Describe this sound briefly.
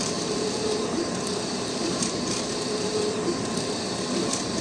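Wide-format inkjet printer printing.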